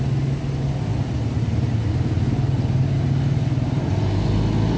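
Street traffic: motor vehicle engines running steadily, with a passenger jeepney and a motor tricycle passing close about four seconds in.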